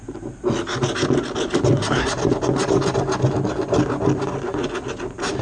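A handheld scratching tool scraping the coating off a paper lottery scratch-off ticket in quick, repeated strokes, starting about half a second in.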